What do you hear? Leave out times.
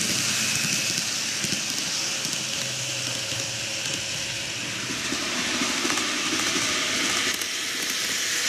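N-gauge model electric train running on TOMIX canted track: a steady rolling hiss of metal wheels on the rails with a low motor hum.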